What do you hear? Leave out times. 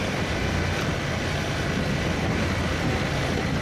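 A vehicle moving along a road, its engine, tyre and wind noise running steadily with no rise or fall in speed.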